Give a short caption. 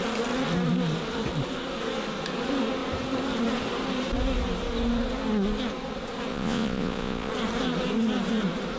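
Honey bee colony buzzing from an open hive: a steady hum with louder buzzes coming and going as bees fly close.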